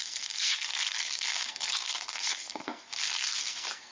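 Trading card pack wrapper being torn open and crinkled by hand, a dense run of crackling that eases off near the end.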